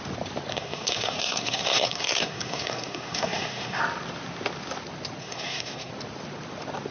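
Crinkling and rustling of a thin protective wrapping sheet on a new handbag as hands handle it, loudest in a cluster of sharp crackles about one to two and a half seconds in, then softer rustles.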